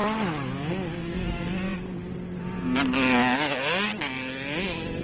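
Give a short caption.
Small moped and motorcycle engines revving as several race bikes ride past one after another on a dirt track, each rising in pitch and loudness as it comes and falling away as it goes, about five passes in all.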